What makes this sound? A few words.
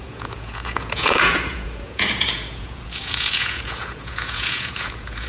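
slime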